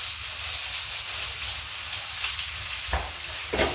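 Sliced onion sizzling in butter in a frying pan, a steady hiss. In the last second a few sharp knocks and scrapes come from a utensil stirring in the pan.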